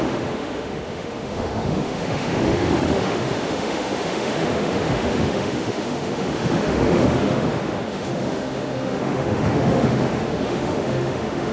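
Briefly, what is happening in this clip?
Small waves washing in and breaking on a pebbly beach.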